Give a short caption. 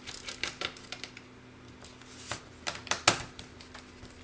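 Screwdriver and small screws clicking and ticking against the plastic chassis of a Dell Latitude D420 laptop as the palm-rest screws are backed out. The clicks are irregular.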